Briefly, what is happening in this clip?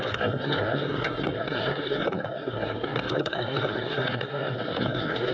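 Mountain bike ridden slowly along a leafy dirt trail: a steady rumble from the knobby tyre and bike over the ground, with frequent sharp clicks and knocks from bumps and twigs.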